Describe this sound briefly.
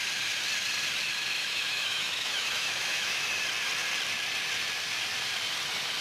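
Battery-powered Thomas & Friends toy train engines running on plastic track.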